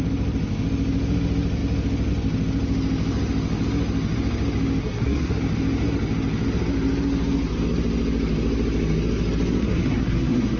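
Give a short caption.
Aprilia RSV4 1100 Factory's V4 engine idling steadily just after being started, still on its stock exhaust.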